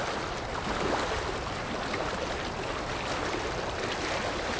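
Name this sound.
water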